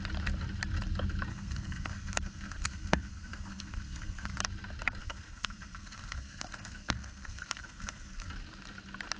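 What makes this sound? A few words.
thunder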